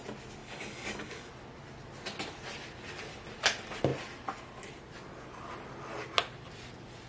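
A large kitchen knife cutting a cake in its round pan: scattered soft taps and clicks as the blade knocks and scrapes against the pan, the sharpest about three and a half seconds in.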